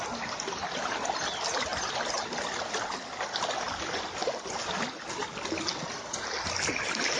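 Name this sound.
stream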